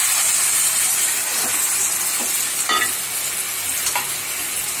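Raw chicken sizzling in hot groundnut oil and masala in a metal pot, the sizzle dying down over the first couple of seconds as the meat cools the oil, while a spatula stirs it with a few light knocks and one sharp clink against the pot about three seconds in.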